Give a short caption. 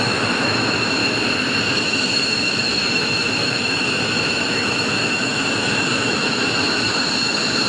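Jet engines running on a flight line: a steady high-pitched turbine whine over a loud rushing noise.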